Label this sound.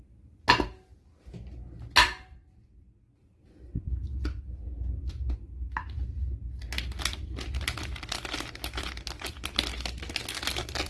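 candy wrapper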